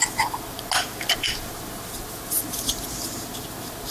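A few short, sharp clicks and taps as the magnet-held methacrylate door is pulled off an anodized aluminium box mod, the loudest about half a second in, followed by a couple of faint ticks.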